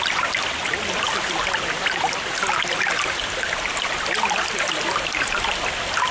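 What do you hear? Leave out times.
Steady running water, trickling with a dense patter of small splashes.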